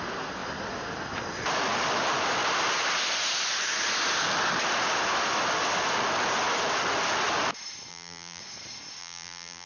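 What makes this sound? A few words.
jet engine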